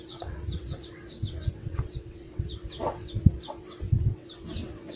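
Chickens: a steady run of short, high, falling chirps, several a second, with a few lower clucks now and then. There is a low thump about three seconds in.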